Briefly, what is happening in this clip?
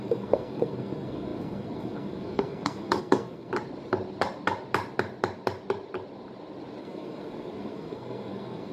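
Plastic Fevicol glue bottle shaken and squeezed upside down over a bowl to get the glue out.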